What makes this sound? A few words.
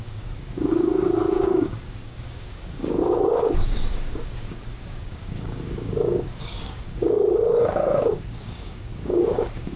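cat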